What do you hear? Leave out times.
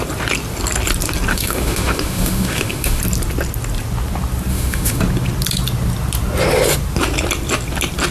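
Close-miked chewing of a mouthful of rice with shrimp and scallops, with many sharp wet mouth clicks and crunches scattered throughout.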